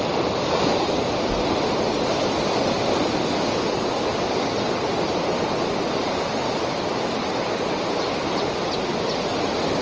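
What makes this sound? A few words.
ocean surf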